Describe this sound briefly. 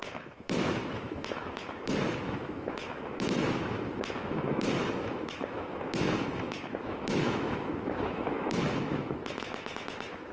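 Evolution Fireworks Avatar 72-shot compound barrage firing.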